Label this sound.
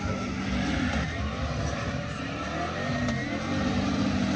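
truck engine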